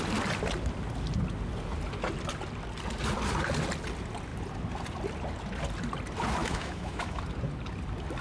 Hightide waves slopping against the wall, Queen Street Place, London, UK - Hightide waves slopping against the embankment
The Thames is a fast flowing river and tides rise and fall surprisingly quickly. At this point you are extremely close to the water and can feel strength of the current and its powerful flow.